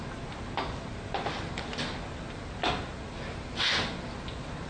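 Light metallic clicks and knocks as a metal governor housing is positioned and seated against an engine block by hand. There are about eight irregular taps, with one louder knock a little over three and a half seconds in.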